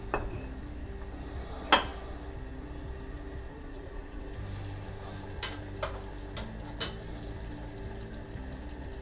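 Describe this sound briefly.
Saucepan of water at a rolling boil on a gas hob, bubbling steadily, with a few sharp ticks and taps scattered through.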